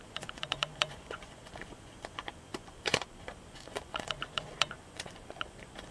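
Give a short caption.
A sheet of origami paper being folded and creased by hand: crisp paper crackles and small ticks in clusters.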